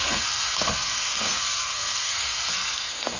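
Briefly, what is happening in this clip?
Food frying in a pan, a steady sizzle, with a utensil stirring and knocking against the pan.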